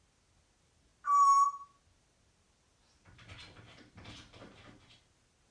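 African grey parrot giving one loud, short whistle about a second in, followed a couple of seconds later by quieter, voice-like chatter.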